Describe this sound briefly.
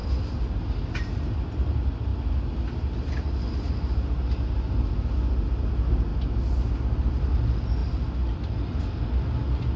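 Steady low rumble of a moving passenger train heard from inside the carriage as it pulls out of the station, with a few faint squeaks and clicks from the car.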